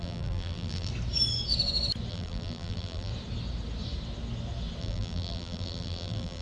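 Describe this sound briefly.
Ambient nature-sound bed.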